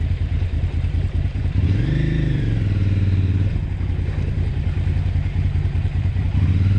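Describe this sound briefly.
Adventure motorcycle engine running at low revs on a rocky dirt trail.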